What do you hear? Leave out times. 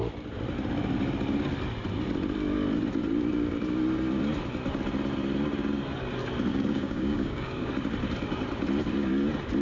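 KTM 300 XC-W two-stroke single-cylinder engine revving up and down in short bursts while climbing a rocky trail.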